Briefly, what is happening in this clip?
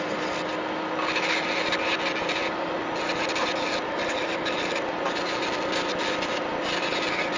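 Small rotary tool running with a steady whine while grinding plastic off the side of a 1:64 model car's chassis base.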